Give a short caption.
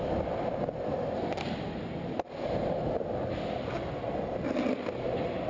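Skateboard wheels rolling and carving on a concrete pool bowl: a steady rolling noise that dips briefly now and then, with a few sharp knocks along the way.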